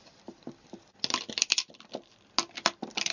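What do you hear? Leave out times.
A tissue rubbing and rustling inside a plastic drawer organiser.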